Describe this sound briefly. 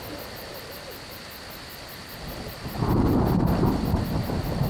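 Thunder.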